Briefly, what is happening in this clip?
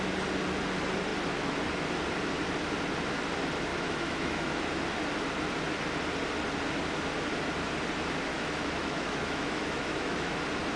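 A Scania K310UD double-decker bus standing with its Scania DC9 engine idling, heard inside the lower-deck cabin under a steady rush of air-conditioning.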